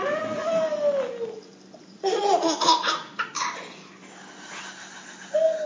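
Laughter: a long high squeal that falls away at its end, then a louder burst of laughing about two seconds in, and a short squeal near the end.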